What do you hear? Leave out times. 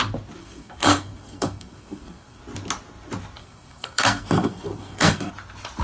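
Irwin one-handed plastic bar clamps being released and taken off one by one.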